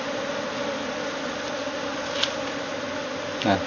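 A colony of Asian honeybees (Apis cerana) buzzing in flight, a steady hum.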